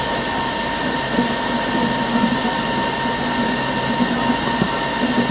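Steady whirring hiss of a small pump recirculating water through a homebrew heat exchanger, with a thin steady whine over it.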